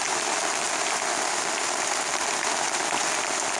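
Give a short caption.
Steady rain falling on the canopy overhead and the campsite, with scattered sharp drop ticks.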